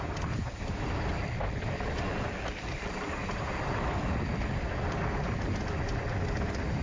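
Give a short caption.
Mountain bike rolling fast down a packed-dirt trail: steady wind buffeting the microphone over the hum and rattle of tyres on dirt.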